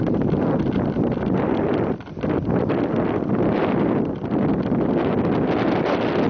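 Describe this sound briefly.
Wind blowing across a hand-held phone's microphone as it is carried along on a moving bicycle. The result is a loud, steady rushing roar with a few brief dropouts.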